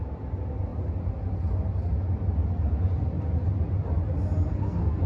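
Hong Kong MTR Metro-Cammell M-Train electric multiple unit running, heard from inside the carriage: a steady, strong low rumble of wheels and motors that grows gradually louder.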